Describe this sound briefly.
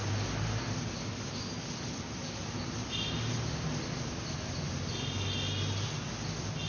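A board duster rubbing chalk off a blackboard in repeated wiping strokes.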